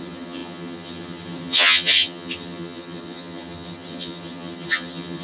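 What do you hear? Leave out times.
Fine-tip pen scratching on paper, faint. A few separate strokes come first.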